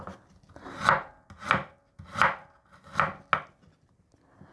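Kitchen knife slicing fresh ginger into thin strips on a wooden cutting board: about five separate cuts, roughly one every 0.7 seconds, each ending in a knock of the blade on the board, stopping about a second before the end.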